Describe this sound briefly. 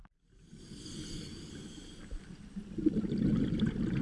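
Muffled underwater rumble and gurgling recorded through a GoPro's waterproof housing, in two long stretches.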